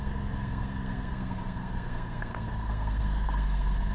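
Fire apparatus engine running, heard from inside the cab. Its low rumble grows louder about halfway through and drops back just before the end. There is a single short click near the middle.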